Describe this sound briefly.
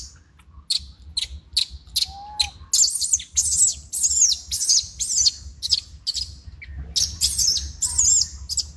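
Small birds chirping rapidly and continuously in high-pitched, twittering runs.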